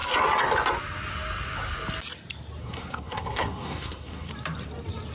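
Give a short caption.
Metal parts and hand tools clinking and clattering.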